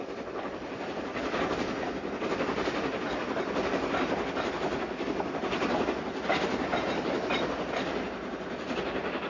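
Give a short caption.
Small preserved steam locomotive running on the line.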